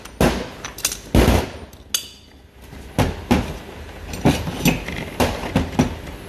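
A string of irregular sharp metallic knocks and clanks, about a dozen, with the strongest about a second in. They come from a bush press tool and differential housing parts being handled and set down on a metal workbench.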